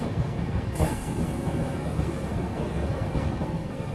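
Express passenger train's coaches running along the rails as it pulls into a station platform, a steady low rumble heard from the coach doorway, with a short hiss about a second in.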